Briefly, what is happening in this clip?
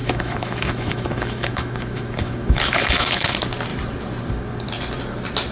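Hands handling trading cards and foil card-pack wrappers: scattered light crinkles and taps.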